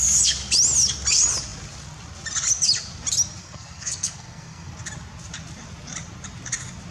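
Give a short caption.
Long-tailed macaque screaming in distress after being bitten by another monkey.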